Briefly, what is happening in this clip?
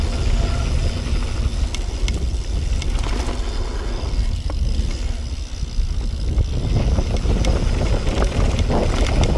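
Yeti SB6 mountain bike descending a dirt trail at speed: steady rumble of wind on the camera microphone and tyres on packed dirt, with frequent clicks and rattles from the chain and frame.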